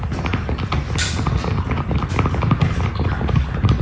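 Boston terrier chewing a corn-on-the-cob chew toy: irregular small clicks and creaks of teeth gnawing on the toy.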